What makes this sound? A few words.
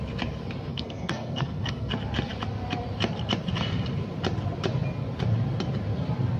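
metal rod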